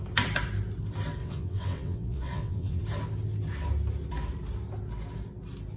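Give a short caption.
Chrome metal parts of a Sloan toilet flush valve clicking and clinking as the couplings and nuts are turned and seated by hand, with a few louder sharp metal clacks.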